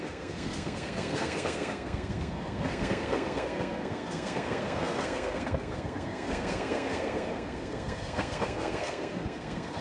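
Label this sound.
freight train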